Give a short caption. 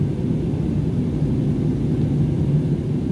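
Jet airliner cabin noise heard from a window seat in flight: a steady low rumble of engines and airflow that does not change.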